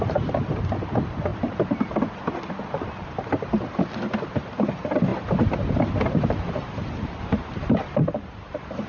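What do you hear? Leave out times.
Goat kids' hooves clattering and stamping on a wooden platform as they spar, with sharper knocks from the butting.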